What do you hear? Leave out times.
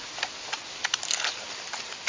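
Cooked crab shell crunching and cracking as it is bitten and broken apart by hand, with chewing: irregular sharp clicks and cracks throughout.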